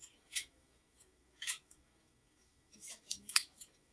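A pink felt-tip highlighter drawn across a sheet of paper: a few faint, short scratching strokes, most of them in the last second.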